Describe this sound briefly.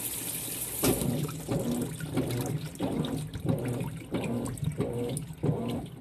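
Consul 16 kg top-load washing machine filling with water in a steady hiss.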